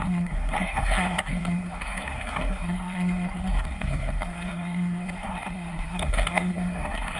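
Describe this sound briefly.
Chrysler Musketeer catamaran hull cutting through choppy lake water at speed: a constant rush of water and spray with wind on the microphone, broken by several sharper splashes as waves slap the hull. A steady low hum runs underneath.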